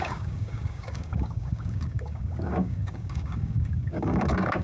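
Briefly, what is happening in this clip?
Several bursts of splashing and clatter against a plastic kayak hull as a hooked catfish is handled alongside, over a steady low rumble of wind on the microphone.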